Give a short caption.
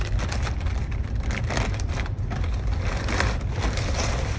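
Rustling and handling of a nylon-and-mesh running hydration vest and its water bladder, in irregular scrapes and crinkles over a low steady hum.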